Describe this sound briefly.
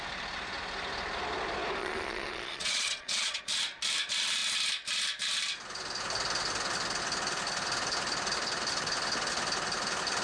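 Heavy diesel recovery truck running.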